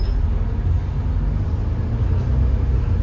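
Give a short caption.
Volvo B7TL double-decker bus heard from inside the lower deck while under way: the six-cylinder diesel and running gear give a low, steady drone.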